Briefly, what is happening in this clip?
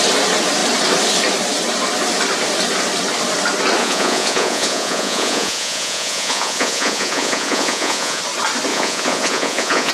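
Steady hiss of a commercial kitchen range with a pan of curry gravy simmering and sizzling on a gas burner.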